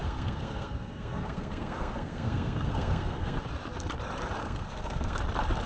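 Wind buffeting the microphone of a camera mounted on a descending mountain bike, over the rumble of knobby tyres rolling on a dirt trail. A few sharp clicks and rattles come from the bike, around the middle and near the end.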